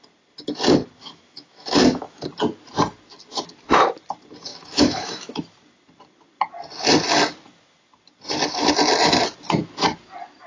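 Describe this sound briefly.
Hand chisel paring wood, cutting thin shavings along the shoulder of a tenon in short, irregular scraping strokes.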